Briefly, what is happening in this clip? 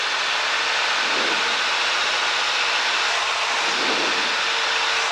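Cessna 172's piston engine and propeller running steadily with rushing airflow, heard inside the cockpit.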